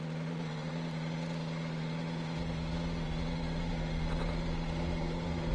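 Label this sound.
engine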